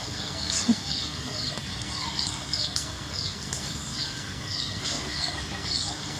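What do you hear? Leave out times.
Chickens in the background.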